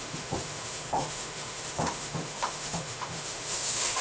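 Dry-erase marker writing on a whiteboard: faint, short separate strokes with small gaps between them.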